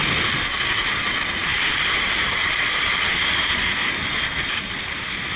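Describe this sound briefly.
Skis hissing and scraping over packed, groomed snow during a downhill run, with wind rushing over the camera microphone. The noise rises and falls.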